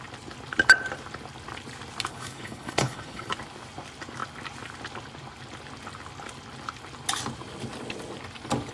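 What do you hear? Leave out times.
A pot of bulalo beef-shank soup boiling with a steady bubbling, and now and then a utensil clinking against the pot as bones are lifted out.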